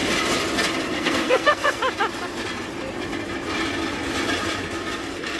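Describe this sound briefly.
A loaded service trolley rattling as it is pushed past on a paved walkway, over a background of diners' chatter.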